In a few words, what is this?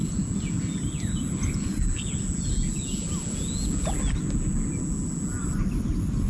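birds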